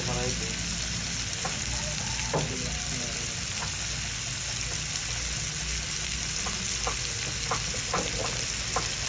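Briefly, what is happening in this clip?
Garlic shrimp sizzling in a nonstick frying pan, a steady hiss.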